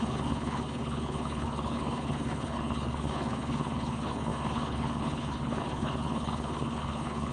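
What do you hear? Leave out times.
Kubota B7000 compact tractor's three-cylinder diesel engine running steadily while it powers the hydraulics of a homemade front loader.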